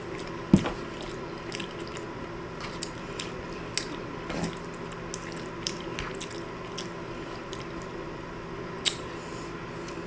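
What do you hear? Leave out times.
Close-up chewing and wet mouth sounds of someone eating fettuccine Alfredo, with small clicks of a metal fork against a bowl.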